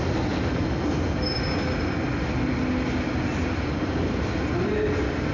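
Steady low rumble and hum of an indoor shopping mall's background noise, with faint voices coming in near the end.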